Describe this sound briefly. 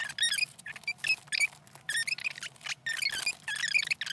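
Small items being handled and packed into a leather-lined Louis Vuitton Capucines BB handbag. The sound is a quiet, steady run of short clicks, taps and rustles from leather, plastic and metal pieces being pushed into place.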